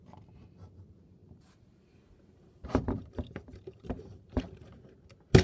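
Plastic clicks and snaps from a Transformers Siege Ultra Magnus action figure as its parts are moved and pushed together by hand. A few faint ticks at first, then a run of short clicks from about two and a half seconds in, the sharpest near the end.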